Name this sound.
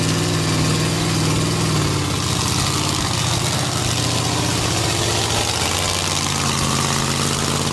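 monster truck engine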